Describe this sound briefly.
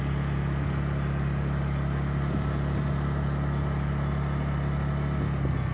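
Motor scooter engine running steadily at cruising speed, heard from the rider's seat with wind noise on the microphone.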